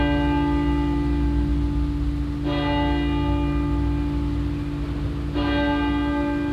Borbeck - Mitte, Essen, Deutschland - essen, dionysus church, 12 o clock bells
An der Dionysuskirche in Essen Borbeck. Der Klang des Läuten der 12 Uhr Glocken an einem leicht windigem Frühlingstag.
At zje Dionysus church in Eseen Borbeck. The sound of the 12o clock bells at a mild windy sprind day.
Projekt - Stadtklang//: Hörorte - topographic field recordings and social ambiences
14 May, 12:00